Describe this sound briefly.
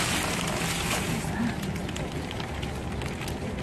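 Plastic bags, plastic film and cardboard rustling and crinkling in irregular bursts as someone rummages through a dumpster.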